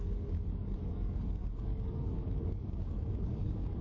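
Jet airliner's landing roll heard from inside the cabin: a loud, steady, deep rumble of the engines and the wheels running on the runway as the plane decelerates with its spoilers raised.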